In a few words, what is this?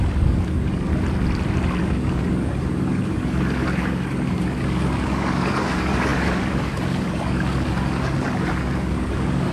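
wind and waves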